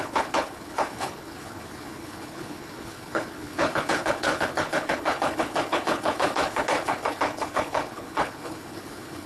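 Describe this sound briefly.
Knife chopping on a cutting board: a few single cuts.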